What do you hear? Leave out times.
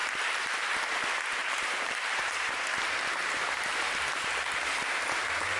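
Audience applauding steadily, many people clapping.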